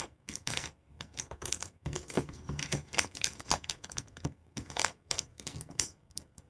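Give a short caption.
Thin, waxy translucent paper rustling and crinkling as it is folded and creased by hand on a wooden table, with quick irregular taps and scrapes from fingertips and nails pressing along the folds.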